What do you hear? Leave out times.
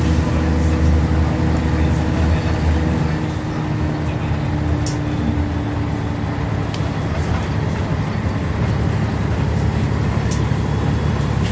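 Scania N113CRB bus engine, a rear-mounted 11-litre diesel, running steadily as the bus drives along, heard from inside the passenger cabin.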